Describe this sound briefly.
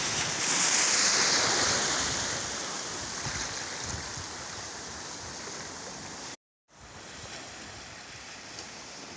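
Atlantic surf: small waves breaking and washing in over shallow water on a sandy beach, the rush swelling and easing in three long surges.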